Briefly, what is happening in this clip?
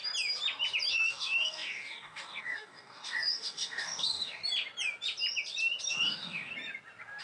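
Small birds chirping and twittering continuously, many short rapid calls overlapping.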